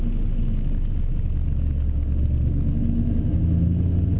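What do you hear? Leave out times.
2002 Mustang GT's 4.6-litre V8 through long-tube headers and a straight-piped exhaust, heard from inside the cabin.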